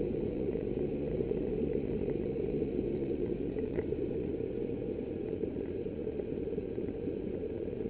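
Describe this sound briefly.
Triumph Tiger 1200's three-cylinder engine running steadily as the motorcycle descends a steep lane.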